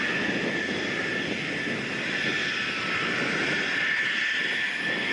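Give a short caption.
Jet engines of F-22 Raptor fighters running on the ground.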